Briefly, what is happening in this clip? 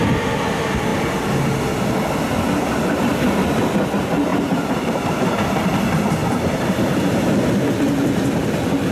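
Long mixed freight train hauled by an electric locomotive passing close by.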